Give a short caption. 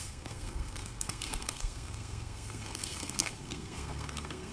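Plastic parcel wrapping crinkling and tearing as it is cut open with scissors and pulled apart by hand, in irregular crackles with a few sharper snaps.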